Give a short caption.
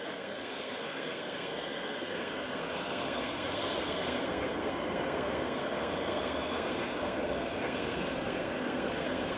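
Boeing 747 jet engine noise on a runway.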